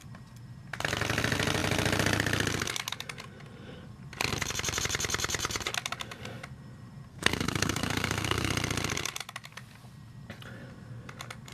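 LEGO vacuum engine running in four spurts of about two seconds, each a fast, dense clatter of plastic parts, with quieter pauses between. Its valve piece smacks on every stroke.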